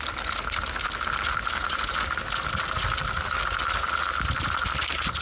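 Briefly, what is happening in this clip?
Small electric motor of a homemade wooden-stick RC buggy, giving a steady high whine over a gritty hiss from its wheels on wet, gritty asphalt.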